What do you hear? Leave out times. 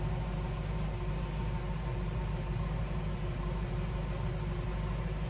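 Chris-Craft Catalina 281's port 305 V8 inboard engine idling steadily on a test run.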